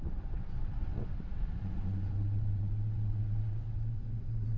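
Jeep driving a dirt mountain trail: a loud, steady low engine drone over a heavy rumble.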